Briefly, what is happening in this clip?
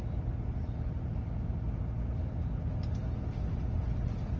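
Volvo B9TL bus's Euro 4 diesel engine running under way at road speed: a steady low drone whose pitch shifts slightly as the bus pulls.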